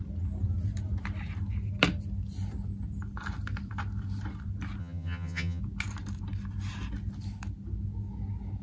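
Handling sounds as a multimeter and its test leads are set out on a cutting mat: one sharp knock about two seconds in, then a run of light clicks and rustles that dies away near the end. A steady low hum runs underneath.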